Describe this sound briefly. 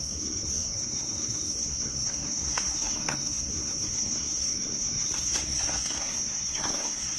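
Steady high-pitched drone of a summer insect chorus, with scattered short clicks and knocks over a low rumble.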